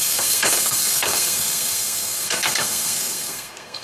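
A steady hiss with a few sharp clicks, fading out just before the end.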